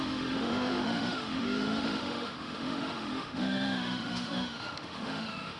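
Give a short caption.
Enduro motorcycle engine being ridden hard off-road, its pitch rising and falling again and again with the throttle and gear changes.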